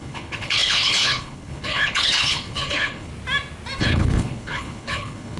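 Caged zebra finches giving their short, nasal beeping calls, about eight in irregular succession. A brief thump comes about three and a half seconds in.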